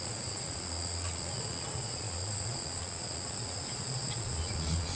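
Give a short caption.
Prairie insects trilling.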